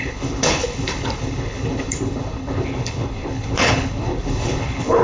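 Light clicks and knocks of a plastic-capped sesame oil bottle being closed and set down, the sharpest a single click about three and a half seconds in. A short whine follows near the end.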